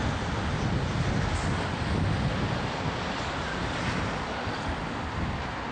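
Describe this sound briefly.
Road traffic: cars driving slowly through a ferry terminal, a steady mix of engine and tyre noise.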